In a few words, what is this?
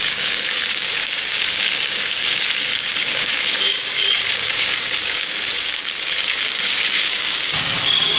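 frying food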